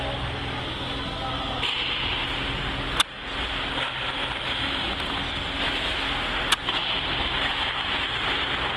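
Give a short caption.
Ice hockey play on an indoor rink: a steady scraping hiss of skates on the ice over a low steady hum.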